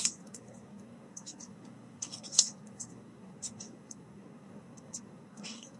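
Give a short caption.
Folded paper 3D origami units rustling and clicking as they are picked up and pushed onto a paper wing: scattered short crinkles and taps, irregular, over a faint steady low hum.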